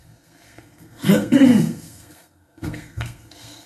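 A short throat-clearing sound about a second in, with a few faint knocks of a wooden rolling pin working biscuit dough on a wooden table later on.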